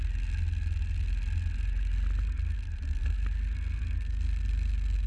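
Can-Am 1000R XMR ATV's V-twin engine running steadily as it drives through shallow muddy water, with water splashing under the tyres and a heavy low rumble.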